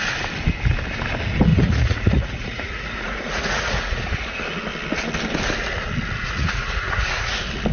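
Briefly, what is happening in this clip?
Mountain bike riding a rough trail: tyres rumbling over dirt and rocks, the bike rattling and clicking over bumps, with wind buffeting the microphone in irregular surges.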